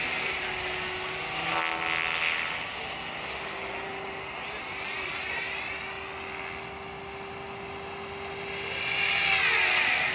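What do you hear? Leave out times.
Mikado Logo 480 electric RC helicopter in flight.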